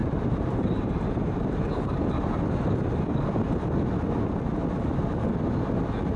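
Steady road and engine noise heard inside a transit bus cruising at highway speed.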